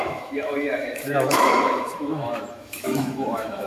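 Indistinct talking in a gym hall, with a brief rustling burst about one and a half seconds in.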